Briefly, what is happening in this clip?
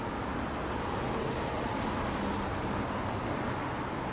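Steady road traffic noise from passing vehicles.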